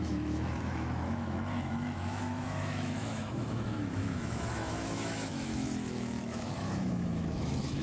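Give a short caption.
Dirt-track race car engine running hard around the oval, its pitch rising and falling again and again as it speeds up on the straights and backs off into the turns.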